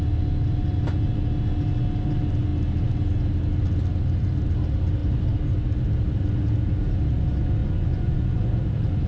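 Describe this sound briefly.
Cabin noise of a Boeing 777-300 jet airliner rolling on the ground: a steady deep rumble with a steady engine hum over it.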